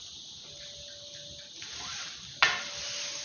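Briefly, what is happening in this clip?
Surf fishing rod sections being handled.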